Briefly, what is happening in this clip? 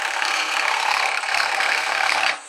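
Turning tool cutting a spinning wooden handle blank on a wood lathe, a steady shaving hiss.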